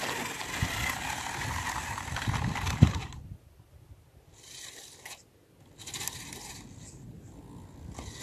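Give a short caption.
Homemade RC car running over gravel and rough dirt: stones crunching and scraping under the tyres, with occasional knocks as it bumps over rocks.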